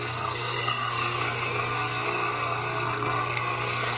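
Slow-speed 8-inch bench grinder running with a steady motor hum while a steel bowl gouge is ground against its wheel without a break, the tool rolled back and forth in a sharpening jig.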